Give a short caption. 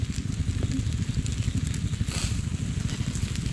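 Fish grilling on bamboo skewers over charcoal embers, with faint sizzling and a few small crackles, over a steady low rumble.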